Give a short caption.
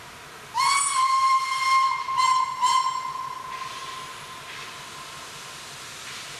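Steam locomotive whistle on a rack railway.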